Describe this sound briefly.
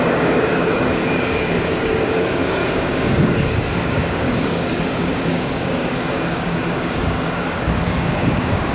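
Jet engines of an Embraer E195 airliner running on the runway: a steady, loud rumble and roar with a faint whine tone, holding without a break.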